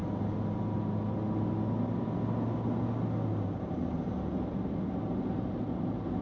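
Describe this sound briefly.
Steady road and engine noise heard from inside a car's cabin while cruising on a highway, a low drone of tyres and engine.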